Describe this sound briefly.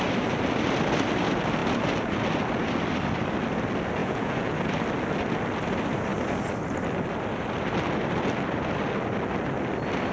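Steady rush of wind over a roof-mounted camera's microphone as the vehicle drives, mixed with road and traffic noise.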